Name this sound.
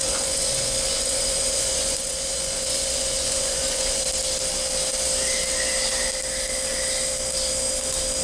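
machine hum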